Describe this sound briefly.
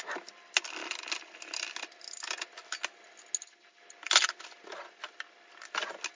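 Kitchen handling sounds during cooking prep: irregular clicks, taps and clinks of utensils, bowls and containers set down on the counter and hob, over a faint steady hum.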